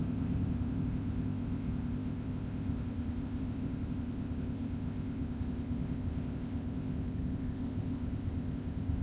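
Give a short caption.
Steady machine hum with a single constant low tone over a low rumbling noise, unchanging throughout.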